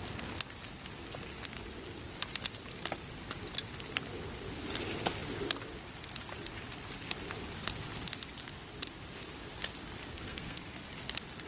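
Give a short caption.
Small campfire of wet hardwood sticks crackling with many irregular sharp pops as it slowly catches. A bird calls in the background.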